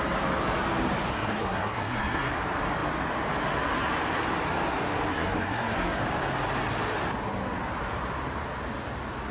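Steady road traffic noise, with vehicles running close by, easing off slightly near the end.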